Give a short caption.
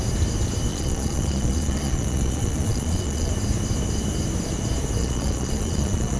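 Night ambience of crickets: steady high trilling.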